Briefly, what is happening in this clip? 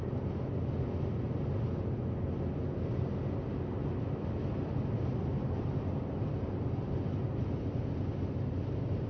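Steady low road noise of a car cruising on a motorway: tyre and engine rumble heard from inside the cabin, with no change in pace.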